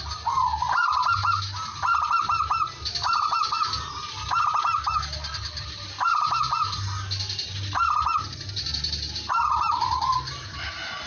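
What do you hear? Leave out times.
Male zebra dove (perkutut) cooing.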